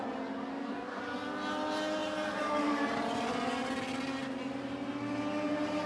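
A pack of Legends race cars at speed, their motorcycle-derived four-cylinder engines running at high revs. Several engine notes overlap and slide up and down in pitch as the cars go by.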